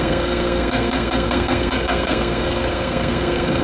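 Palette knife dabbing oil paint onto a stretched canvas: a quick run of light taps, about five a second, that stops a little past halfway.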